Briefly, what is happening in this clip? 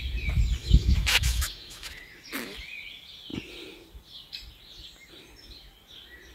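Small birds chirping faintly and often in a garden.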